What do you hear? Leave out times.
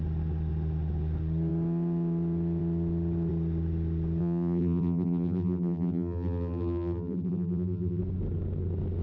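Can-Am Ryker 900's Rotax three-cylinder engine running through an aftermarket Silber turbo exhaust with the baffle out, under way on the road. It mostly holds a steady note.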